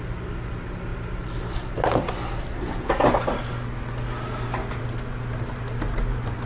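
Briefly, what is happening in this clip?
Typing on a computer keyboard: scattered light key clicks, a couple of them louder, over a faint steady hum.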